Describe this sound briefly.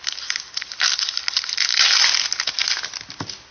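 Plastic shrink-wrap and foil card packs of an Excalibur basketball card box crinkling and tearing as the box is unwrapped and its packs handled and stacked. The crinkling comes in bursts with short pauses, with an occasional sharp click.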